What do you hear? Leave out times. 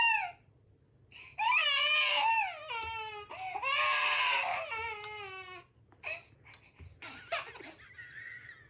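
A baby squealing with laughter.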